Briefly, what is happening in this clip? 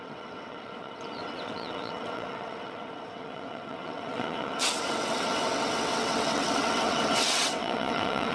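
Freightliner Class 66 diesel locomotive hauling loaded hopper wagons, approaching and passing close by, its engine steadily growing louder. Wheels squeal on the curved track, with a few short sharp hisses as it passes.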